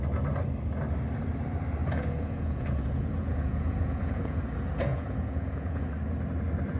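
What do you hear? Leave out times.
Heavy earthmoving machinery running, a steady diesel engine drone.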